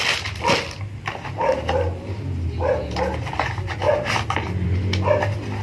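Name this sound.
dog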